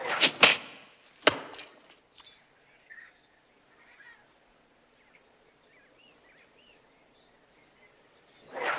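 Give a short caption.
Small throwing darts whooshing through the air and striking apples with sharp thunks.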